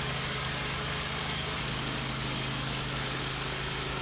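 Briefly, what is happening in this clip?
Wood-Mizer LT15 Wide bandsaw mill's engine running under load while the band blade saws through an eastern white pine log, a dense hissing whine over the engine.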